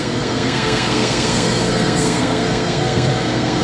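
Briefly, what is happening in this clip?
A motor running steadily with a constant hum.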